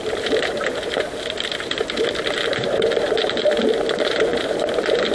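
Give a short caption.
Underwater sound picked up by an action camera in its waterproof housing: a steady muffled hum with constant faint crackling and clicks.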